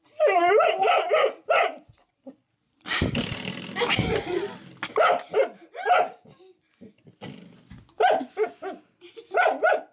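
Dog barking at a spring door stop while lying on the floor. About half a second in comes a drawn-out bark that wavers in pitch. A rougher, noisier stretch follows around three and a half seconds in, then short barks in clusters of two or three.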